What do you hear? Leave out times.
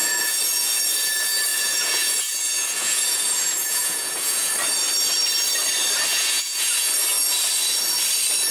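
Freight train of loaded tank cars rolling past, its steel wheels squealing against the rails in several high, shifting tones over the steady rumble of the cars.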